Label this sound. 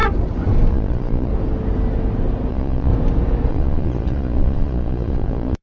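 car horn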